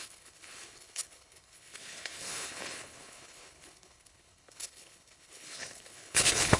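Soft rustling and handling noises in a few short spells, with a much louder bump near the end.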